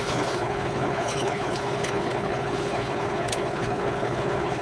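Steady mechanical hum in a home machine shop, with a few faint light ticks as a small hand pick is run into a freshly cut relief groove on a lathe-held engine cylinder.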